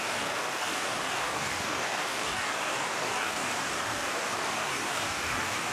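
Shallow, rocky creek running over stones and around fallen logs: a steady, even rush of water.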